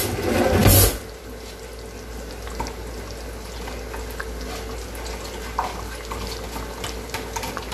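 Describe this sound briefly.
Metal ladle knocking and scraping against a stainless steel stock pot while stirring thick beef goulash.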